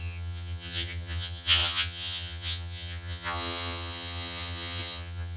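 A steady low electrical hum under a few faint clicks, then a soft rustling noise lasting nearly two seconds.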